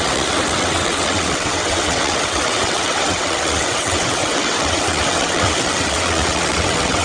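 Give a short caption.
Steady rushing of a waterfall cascading over rock ledges into a pool, with a low rumble that rises and falls underneath.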